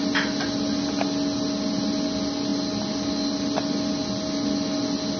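Steady electrical hum with a faint hiss, and a couple of faint clicks, the first about a second in and another about three and a half seconds in.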